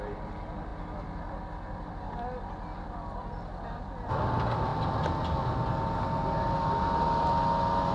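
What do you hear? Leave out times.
Racing powerboat engines running at high revs as the boats speed across the lake, a steady high-pitched engine drone.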